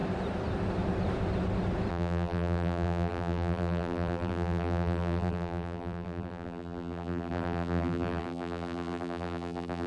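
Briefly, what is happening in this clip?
A DEMU (diesel-electric multiple unit) heard from aboard as it rolls slowly: a steady diesel engine hum over the rumble of wheels on the track.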